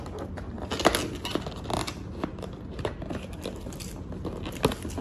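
A paper gift bag and its wrapping rustling and crinkling as they are handled and opened, with scattered short tearing and crackling noises.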